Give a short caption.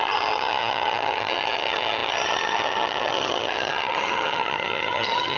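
Live basketball game sounds in a large sports hall: a basketball bouncing on the court amid players' and spectators' voices, echoing in the hall.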